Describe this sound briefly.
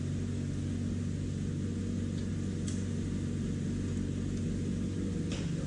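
Electric refrigeration vacuum pump running with a steady, loud, even hum.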